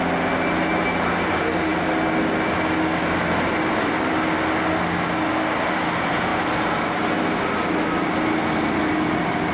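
Class 153 single-car diesel multiple unit passing close by along the platform: its underfloor diesel engine runs with a steady low note over wheel-on-rail noise.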